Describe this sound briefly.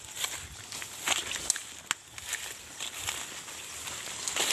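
Footsteps and bodies pushing through dense undergrowth, with leaves and twigs crackling and rustling constantly as someone hurries over rough, overgrown ground.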